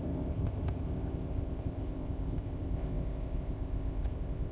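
Car engine and road noise heard from inside the cabin while driving, a steady low rumble that grows slightly louder about one and a half seconds in. A few faint ticks sound over it.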